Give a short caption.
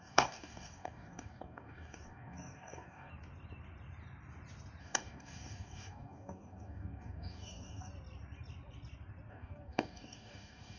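Cricket bat striking the ball in pull-shot practice.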